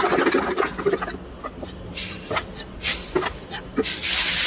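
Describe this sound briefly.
Appam batter poured onto a hot dosa tawa and spread with a steel ladle: scattered light clicks and taps.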